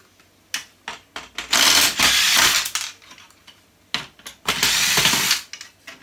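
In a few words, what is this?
cordless drill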